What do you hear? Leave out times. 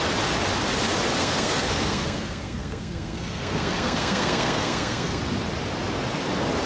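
Gentle Gulf of Mexico surf: small waves breaking and washing up a sandy beach.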